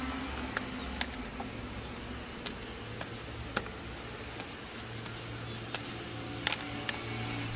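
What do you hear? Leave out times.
Feral pigeons scuffling at close range on a plastic feeder tray: wing flaps and sharp clicks and knocks of beaks and feet, over a low, steady drone of city traffic.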